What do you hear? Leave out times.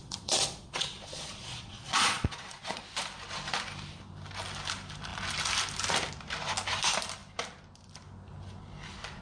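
Meat grinder crushing jelly candies.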